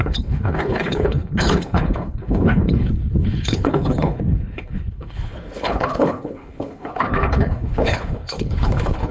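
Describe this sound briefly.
Steel tie-down chains clinking and rattling as a chain binder is worked loose and the chains are pulled off the trailer deck: a dense run of rapid metallic clicks and knocks.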